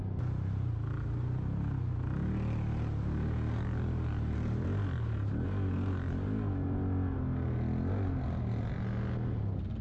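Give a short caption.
Quad (ATV) engine running close by, its pitch repeatedly rising and falling as the throttle is worked.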